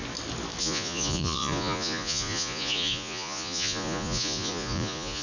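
Wood campfire crackling, with scattered sharp pops and snaps.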